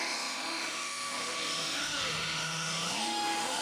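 Several large-scale gas-powered RC cars' small two-stroke engines buzzing at once, each at its own pitch, revving up and down as they race past; one engine holds a steady note and then revs up about three seconds in.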